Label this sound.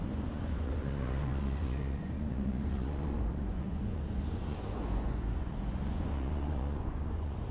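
traffic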